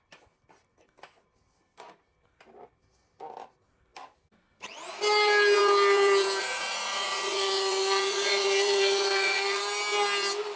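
Total TL7508226 electric hand planer switched on about four and a half seconds in, its motor and cutter block whining at a steady pitch while it shaves a pass along hard meranti wood. Near the end it is switched off and spins down, the whine falling in pitch. Before it starts there are a few light taps and knocks.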